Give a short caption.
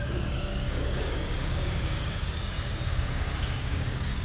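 Electric motors of radio-controlled Tamiya cars whining as they race, the pitch rising and falling as they speed up and slow down, over a steady low rumble.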